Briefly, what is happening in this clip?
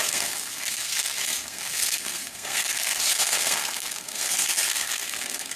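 Footsteps through dry scrub and heather, with branches and leaves brushing against clothing: an irregular crunching and rustling with no steady rhythm.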